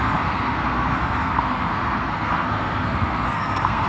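Steady roar of road traffic, an even hiss-like rumble with no single event standing out.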